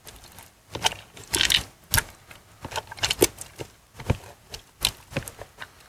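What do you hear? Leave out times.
Soaked, mushy bar soap squeezed and crumbled by hand: quiet, irregular crackles and crunches.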